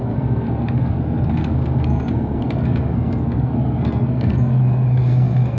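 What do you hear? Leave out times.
Interior sound of a New Flyer Xcelsior XDE60 diesel-electric hybrid articulated bus on the move: a steady low drivetrain hum with a faint high whine.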